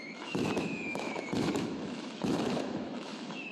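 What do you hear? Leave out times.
Fireworks display: a rapid, dense string of bangs and crackling bursts.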